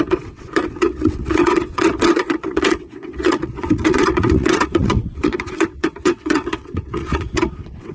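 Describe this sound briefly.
The XpaK magazine's stainless steel follower spring is being rocked and pulled out of its plastic housing. The wire coils make irregular metallic clicks, rattles and scrapes as they catch and slide against the housing.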